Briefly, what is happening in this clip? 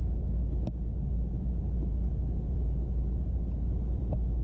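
HO scale model train running along its track, heard from a camera riding on the train: a steady low rumble of wheels and motor with a low hum, and a couple of faint clicks from the rails.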